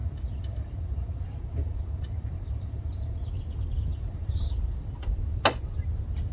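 Outdoor ambience: a steady low rumble with faint bird chirps and a few sharp clicks, the loudest click about five seconds in.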